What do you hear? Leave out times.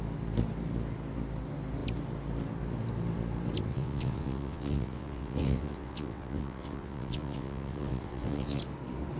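Hummingbirds, among them rufous hummingbirds, hovering close at a nectar feeder.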